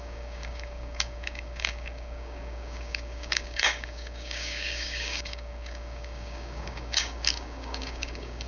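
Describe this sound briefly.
Canare TS-100E coax multi-stripper clamped and worked on the cable.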